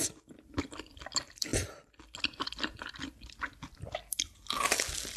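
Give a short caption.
Close-miked crunching and chewing of food: crisp bites into a crumb-coated fried snack, the crunches coming in irregular clusters with short pauses between.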